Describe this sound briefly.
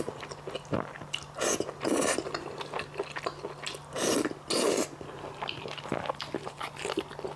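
Close-miked eating of spicy squid noodles.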